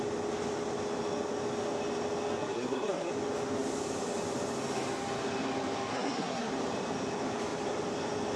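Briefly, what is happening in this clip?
Steady machinery noise: an even rushing din with a constant hum underneath, unbroken throughout, with a few brief hisses on top.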